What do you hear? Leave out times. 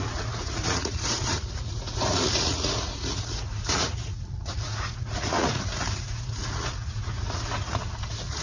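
Plastic sheeting and bubble wrap crinkling and rustling as it is pulled off a packed item by hand.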